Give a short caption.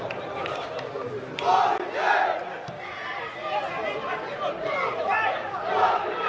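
Live football-ground sound: men's shouts and calls from the pitch and a sparse crowd of spectators, heard throughout.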